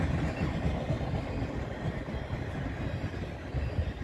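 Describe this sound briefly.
Freight cars of a long train rolling past: a steady rumble of steel wheels on the rail with clickety-clack over the joints.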